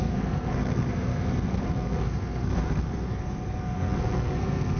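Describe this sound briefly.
Cabin noise of an Embraer E-190 jet airliner landing, heard from a window seat over the wing: steady jet engine drone and airflow rumble with a thin engine whine. Past the midpoint the whine slowly drops in pitch.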